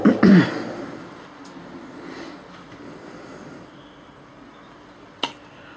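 Bicycle brake lever snapping back with a sharp click, followed at once by a short cough, then quiet room tone broken by one more click near the end.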